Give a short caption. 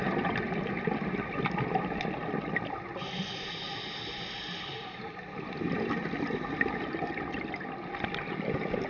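Scuba diver breathing through a regulator underwater: a short hiss on each inhale.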